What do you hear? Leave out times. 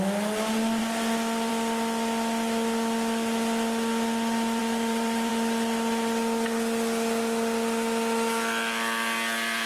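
Spindle moulder running at speed, its motor and cutter head making a steady pitched tone.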